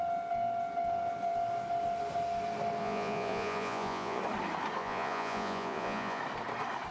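Railway level-crossing warning bell ringing with a steady, repeated tone while an electric train runs past. About two and a half seconds in, the train's wheel and motor noise rises and drowns the bell, then fades near the end, leaving the bell ringing again.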